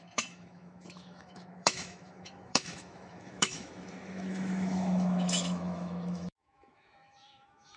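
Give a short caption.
Building work.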